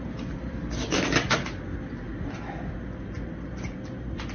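Vinyl wrap film being peeled up from a car hood: a brief crackly rip about a second in, followed by a few small clicks.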